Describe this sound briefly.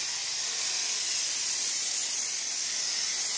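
Self-service car wash foam lance spraying active foam onto a car: a steady, unbroken hiss.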